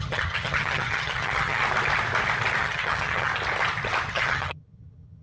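Large group of people applauding, dense clapping that cuts off abruptly about a second before the end.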